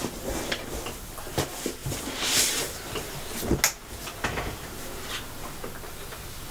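Handling noises as a laptop is taken from its padded case, set down and opened: scattered knocks and clicks, with a rustling swish about two and a half seconds in.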